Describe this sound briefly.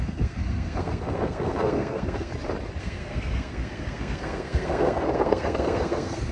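Double-stack container freight train rolling past.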